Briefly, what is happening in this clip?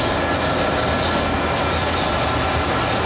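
Steady drone of yarn-mill machinery running: a low hum with a few faint, even whines above it, unchanging throughout.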